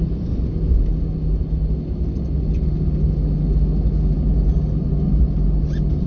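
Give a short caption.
Airbus A320 cabin noise during the landing rollout: a loud, steady low rumble of the engines and the wheels on the runway.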